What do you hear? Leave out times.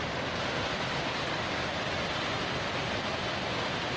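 A wide waterfall in full flow, white water cascading over a broad rocky step: a steady, loud rush of water.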